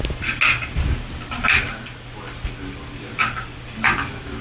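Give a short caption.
A string of small ball-shaped Christmas lights and its battery box clicking and knocking as a cat paws and tugs at it. The clicks are short and sharp, about six or seven of them at uneven intervals.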